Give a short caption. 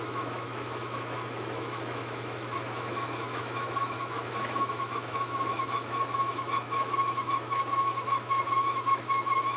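Metal lathe turning a diesel cylinder head as the cutting tool faces its surface.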